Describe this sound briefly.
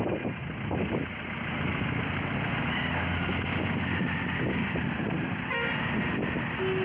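Heavy road traffic.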